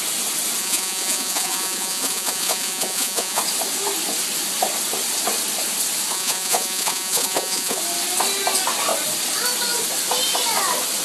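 Shower spray hissing steadily onto a fiberglass shower stall, with scattered small splashes and taps. A few short pitched sounds come about two-thirds of the way through.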